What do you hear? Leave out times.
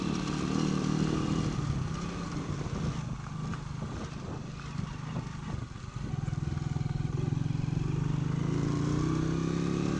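Senke motorcycle engine running under way, heard from the rider's seat, its pitch shifting as the throttle and gears change.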